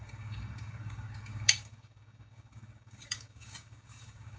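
Plastic wire-harness connectors being pushed into their sockets on a TV power-supply board: one sharp click about one and a half seconds in and a smaller one about a second and a half later, with light ticks of handling over a low steady hum.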